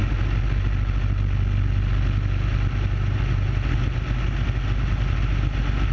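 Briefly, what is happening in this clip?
Briggs & Stratton Animal single-cylinder four-stroke kart engine running steadily at racing speed, a loud, even drone heard from on board the kart.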